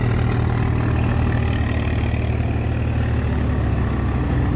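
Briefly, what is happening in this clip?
Swaraj tractor diesel engine running steadily under load, at an even level, as the tractor works through mud.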